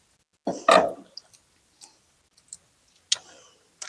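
A single sharp knock about a second in, followed by a few faint clicks near the end, with quiet in between.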